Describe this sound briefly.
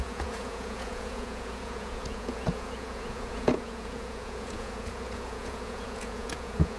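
Honeybees humming steadily around an open hive.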